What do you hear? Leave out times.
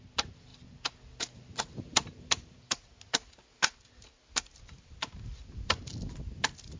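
Side axe chopping down a wooden trug handle held against a chopping block.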